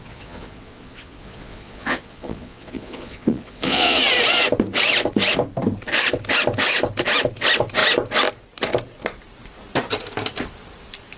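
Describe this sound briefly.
Scraping, rubbing and clicking of small hand work as dried glue is cleaned off a drill bit. Scattered scrapes and clicks come first.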